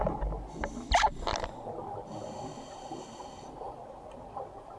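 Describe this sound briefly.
Scuba regulator breathing heard underwater.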